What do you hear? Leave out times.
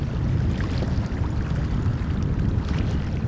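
Steady in-flight noise of a Boeing KC-135R Stratotanker: a constant low rumble with hiss above it, from the CFM56 turbofan engines and the airflow.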